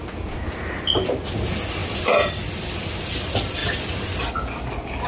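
Liquid sloshing as a long metal spoon stirs a large aluminium pot of vermicelli in pink, cherry-tinted milk, with a soft watery hiss. One sharp clack comes a little over two seconds in.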